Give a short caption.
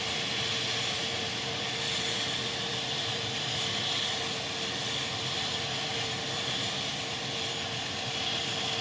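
Mi-17 military transport helicopter running on the ground: a steady, loud whine of its turbine engines over a constant hum.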